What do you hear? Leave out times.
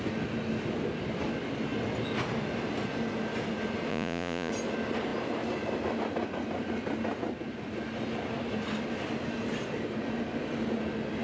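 Double-stack intermodal freight train's well cars rolling past: a steady rumble and clatter of steel wheels on rail, with a steady hum and a few sharp clanks.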